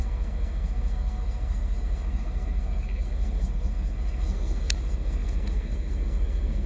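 Diesel locomotive R66 approaching slowly with its coaches: a steady low engine rumble whose drone grows clearer near the end, with a couple of sharp clicks about five seconds in.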